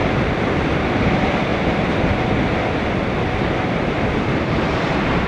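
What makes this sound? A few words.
wind noise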